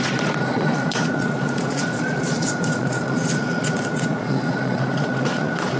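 Small clicks and scrapes of the Fugu kit's panels and joining strips being handled and pressed together, the loudest right at the start and a few lighter ones over the next two seconds, over a steady faint high whine.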